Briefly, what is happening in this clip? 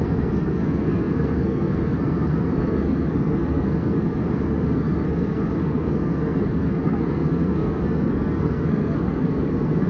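Steady in-flight cabin noise of an airliner: a deep, even rumble of engines and rushing air that does not change.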